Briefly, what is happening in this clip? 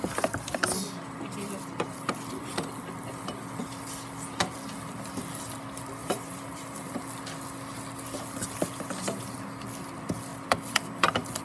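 Wooden spoon stirring and knocking a stiff choux dough around a stainless-steel saucepan as the paste is dried over the heat.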